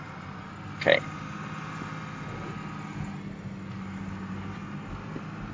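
Steady low hum of a car's engine and road noise heard from inside the cabin while driving.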